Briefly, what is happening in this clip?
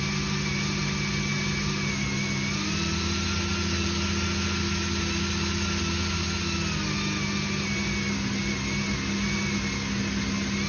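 Dremel 3000 rotary tool running with a polishing wheel on a small metal part: a steady high whine that sags in pitch and recovers several times as the wheel bears on the work, over a constant motor hum.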